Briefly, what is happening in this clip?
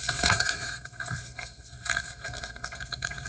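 Paper instruction booklet handled by fingers, its pages crinkling and rustling in faint scattered crackles.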